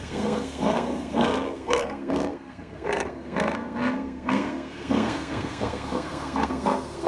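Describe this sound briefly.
Ford Mustang doing donuts on wet pavement, its engine revving up and down over and over as the rear tyres spin.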